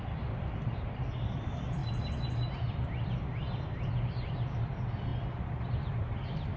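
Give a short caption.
Wild birds singing in bouts of quick, repeated high chirps over a steady low background rumble.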